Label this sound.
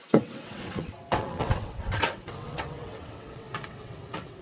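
electric rickshaw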